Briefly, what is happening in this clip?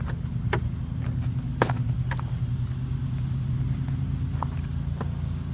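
A steady low engine drone runs throughout.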